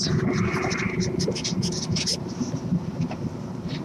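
Sharpie felt-tip marker writing a word on paper: a quick series of short, faint strokes for about two seconds, then it stops.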